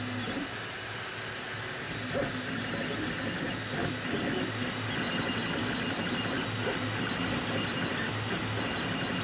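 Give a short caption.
FDM 3D printer running a print.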